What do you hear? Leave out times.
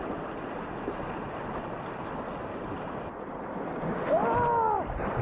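Rushing, splashing river water in whitewater rapids, with wind buffeting the microphone.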